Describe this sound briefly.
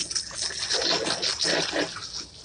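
Garden hose spraying water onto plastic chairs and wet pavement.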